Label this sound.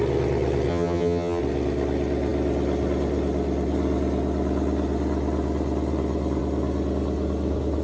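car exhaust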